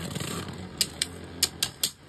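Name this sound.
spinning top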